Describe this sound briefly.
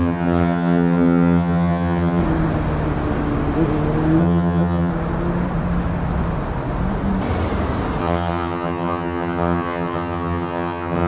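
Diesel engines of heavy trucks running as they roll past slowly one after another, with steady road noise.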